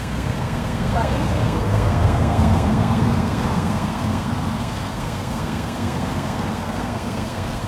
Hotest day in Paris so far in 2022 fountain, people chatting on benches in this green square, Rue Clotaire, Paris, France - Morning atmosphere on the hotest day so far in 2022
Morning atmosphere on what was forecast to be the hotest day in Paris so far in 2022. Extreme temperatures reaching 40C much earlier than usual. A small green square with fountain and people resting or chatting on bendhes. Pigeons call and cars pass.
18 June, ~10:00